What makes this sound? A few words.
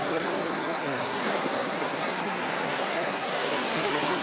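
sea waves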